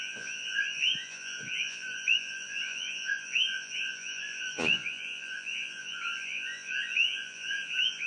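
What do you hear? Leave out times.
Dense chorus of many coqui frogs calling together, their short rising chirps overlapping continuously, over a steady high tone.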